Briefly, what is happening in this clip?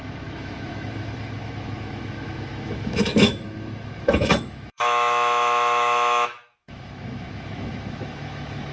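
Truck engine idling under a few sharp clunks and knocks.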